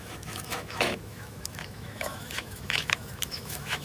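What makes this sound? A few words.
grill sizzle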